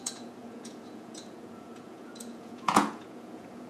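Small metal clicks of a hand driver working the cylinder head bolts of a Saito FA-150S four-stroke model engine, then one louder clatter about three seconds in.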